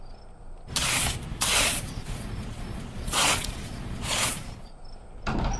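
Spade digging into loose soil: four scraping scoops about a second apart. Faint crickets chirp at first.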